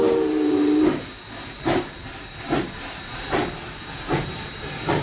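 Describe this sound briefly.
Small steam locomotive pulling a passenger coach.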